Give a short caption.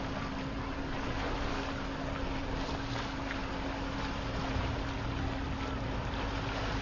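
Boat engines running on the water, with the wash of waves, wind buffeting the microphone, and a steady hum held throughout.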